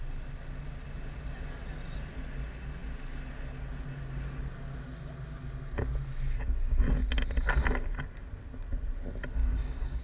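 Wind rushing over the microphone in flight under a paraglider: a steady low rumble, with a stretch of louder buffeting and knocks from about five and a half to eight and a half seconds in and another gust about nine and a half seconds in.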